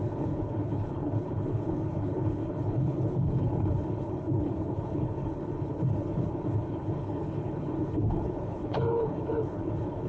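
Steady road and engine rumble heard from inside a car cruising at highway speed. Near the end a short, sharp beep sounds, followed by a second brief blip.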